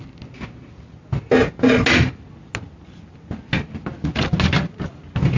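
Red plastic shopping basket rattling and clattering as it is carried. The loudest knocks come in a short burst about one and a half seconds in, followed by lighter scattered clicks and rattles.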